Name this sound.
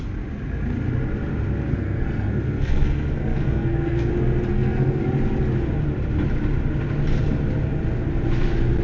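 bus engine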